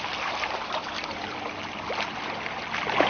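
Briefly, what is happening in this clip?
A person wading through shallow marsh water, legs sloshing and splashing with each step.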